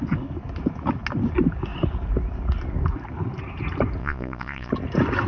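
Underwater pool sound picked up by a submerged camera: a low rumble with many irregular small clicks and knocks from water movement and air bubbles, and a brief louder stir near the end.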